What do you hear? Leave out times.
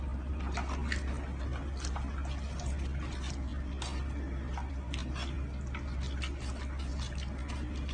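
Pomegranate arils being mashed through a mesh sieve with the bottom of a glass: wet squishing and juice dripping, with many small clicks and crackles.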